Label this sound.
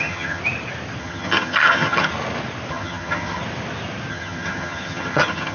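ambience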